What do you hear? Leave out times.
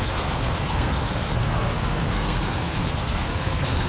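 Summer insect chorus.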